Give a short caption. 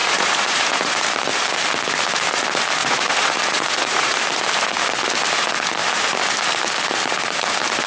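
Steady rain falling, with a dense, irregular patter of drops striking close by.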